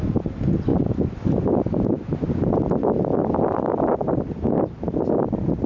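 Wind buffeting the camera's microphone: a loud, gusty rumble that rises and falls unevenly.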